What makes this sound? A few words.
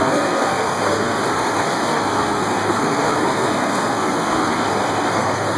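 running water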